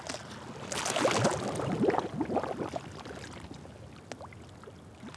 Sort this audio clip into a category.
Sound effects > Natural elements and explosions